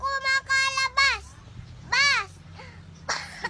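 A young girl singing in a high voice: a run of short notes, then one longer note that rises and falls. A short noisy burst follows near the end.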